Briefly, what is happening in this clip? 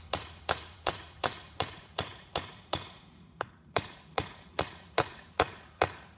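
Hammer striking fence staples into a wooden fence post to fasten welded-wire fencing.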